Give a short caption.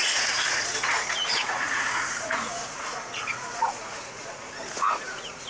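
Chicks peeping in many short, high chirps and a hen clucking now and then.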